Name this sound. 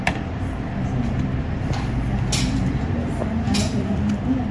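room noise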